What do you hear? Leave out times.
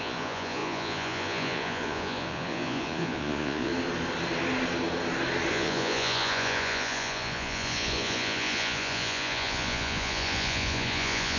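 ATR 72-600 twin-turboprop airliner's engines and propellers running as it moves along the runway.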